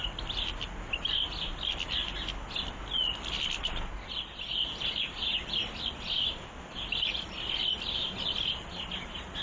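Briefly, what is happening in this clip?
Small garden birds chirping and twittering, many quick overlapping calls that keep on without a break.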